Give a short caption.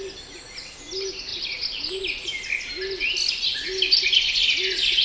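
Songbirds chirping and trilling in a busy chorus.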